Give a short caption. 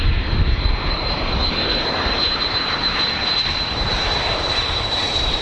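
Boeing 727's three rear-mounted Pratt & Whitney JT8D turbofans on final approach, passing close by: a steady high engine whine that drops in pitch as the jet goes past, under a loud rushing jet noise.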